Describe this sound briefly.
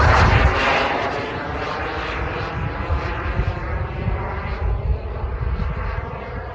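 Behotec 220 turbine of an RC F-4 Phantom model jet in flight.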